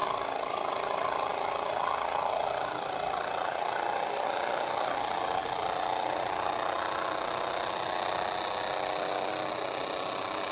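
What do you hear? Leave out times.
Scarlett 180 W electric hand mixer running with its two wire whisk beaters in eggs, loud and steady. The noise comes from the beaters striking the base of a bowl that is too small, not from the motor.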